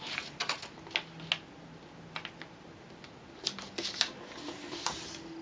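A sheet of printer paper being folded and creased by hand on a wooden tabletop: scattered short rustles and small clicks as the fingers press the fold flat.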